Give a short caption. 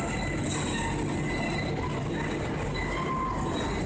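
Machinery of a biomass sawdust pellet production line running together: conveyors, elevators and the pellet mill's electric motors make a loud, steady industrial din, with short high tones that come and go.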